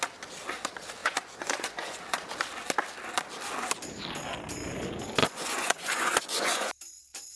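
Skateboard doing tick-tacks on smooth pavement: the front wheels clack down each time the nose swings and lands, about two clacks a second, over the hiss of the wheels rolling, which grows louder partway through. The board sound cuts off suddenly about six and a half seconds in.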